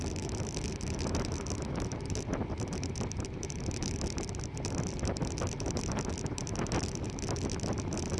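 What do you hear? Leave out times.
Steady wind rush over the microphone, with bicycle tyre and road noise, while riding a road bike.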